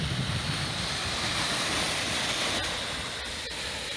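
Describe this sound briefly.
Small waves breaking and washing up a sandy beach.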